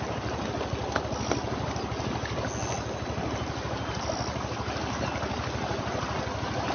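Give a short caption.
River water rushing over a shallow rapid.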